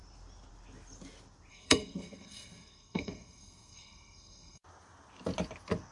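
Sharp clicks and knocks of small lock parts being fitted by hand. The loudest comes about one and a half seconds in and fits the threaded lock rod snapping into its nylon clip on the lock lever. A few more clicks and taps follow near the end.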